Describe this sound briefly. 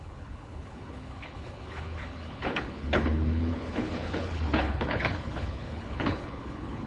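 Plastic front bumper cover and grille of a Chevrolet Tahoe being pried loose by hand.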